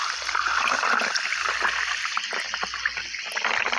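San Pellegrino sparkling mineral water fizzing: a soft, steady hiss of bursting bubbles dotted with small crackles.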